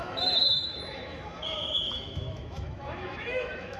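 Two short, high whistle blasts from a wrestling referee's whistle; the second is lower in pitch. Shouting voices can be heard around them.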